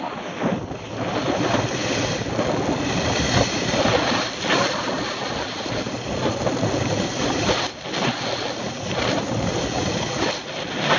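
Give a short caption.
Wind rushing over the microphone of a camera carried at speed down a groomed ski slope, buffeting in uneven swells, mixed with the scraping hiss of edges carving through the firm corduroy snow.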